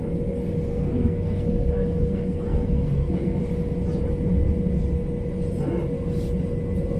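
Inside an electric commuter train carriage running at speed: a steady low rumble of wheels on the track with a constant hum over it.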